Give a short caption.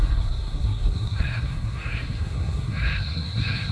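Outdoor bush ambience.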